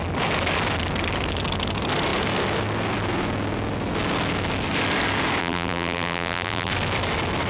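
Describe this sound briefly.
Loud, continuous engine sound of a line of cruiser and touring motorcycles riding past one after another, several engines heard at once with their pitch shifting as each bike goes by.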